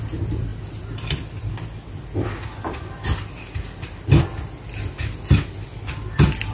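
Metal fork clicking against a ceramic plate while tempeh strips are turned in dry breadcrumbs: several short sharp clicks about a second apart, the loudest a little past the middle.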